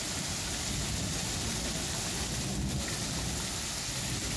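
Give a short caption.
Heavy rain falling steadily.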